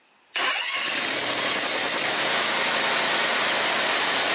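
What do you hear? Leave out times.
Grasshopper 126 mower's engine starting on choke with a little throttle.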